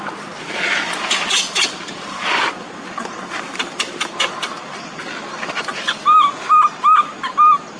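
Baby macaque crying as it writhes on the ground, giving four short high-pitched squealing cries in quick succession near the end. Scattered crackles and rustles come from the dry leaves beneath it.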